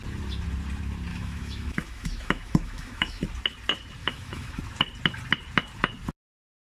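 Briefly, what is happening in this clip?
Stone pestle pounding dried chilies, fresh chilies and garlic in a stone mortar to a paste.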